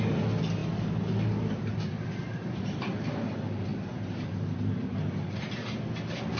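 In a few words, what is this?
engine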